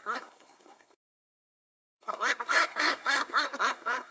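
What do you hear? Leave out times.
Animal calls.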